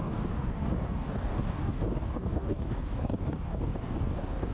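Wind buffeting the microphone: a loud, rough, low rumble that flickers constantly and never settles.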